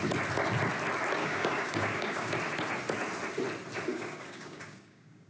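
Audience applauding, with many hands clapping at once. It builds just after the start, holds steady, then dies away over the last couple of seconds.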